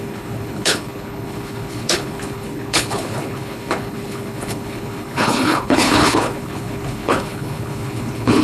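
Metal ladle stirring stew in a large aluminium pot, knocking sharply against the pot about five times, with two short scraping sweeps in the second half, over a steady hum.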